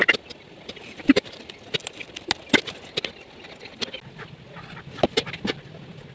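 Scattered light taps and clicks, about a dozen, with faint scraping between them, from a paintbrush, marker and hands working on paper. A faint low hum comes in about three and a half seconds in.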